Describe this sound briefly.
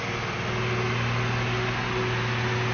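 Heavy diesel trucks passing on the road with a steady engine drone and tyre noise.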